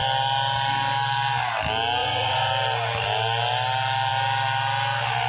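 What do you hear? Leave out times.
Stihl two-stroke chainsaw running at full throttle as it cuts lengthwise through a timber slab.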